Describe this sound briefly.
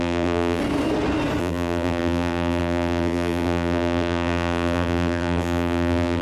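Florida East Coast Railway freight train's double-stack container and trailer flatcars rolling past at track speed: a loud, steady rumble and rattle of steel wheels on rail with a steady hum and a faint high wheel squeal.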